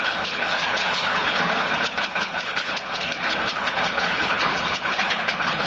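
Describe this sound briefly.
Homemade tractor-mounted wood chipper chopping branches fed into its hopper: a fast, continuous crackle of cutting over the steady running of the tractor engine.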